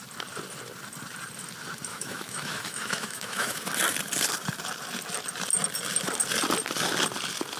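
Crusted snow crunching irregularly under footsteps and dog paws close to the microphone, loudest in two spells about four and six to seven seconds in.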